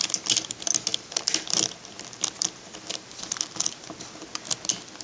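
Plastic pieces of a V-Cube 4 puzzle clicking and knocking as small inner pieces are pushed and snapped into place, an irregular string of sharp clicks.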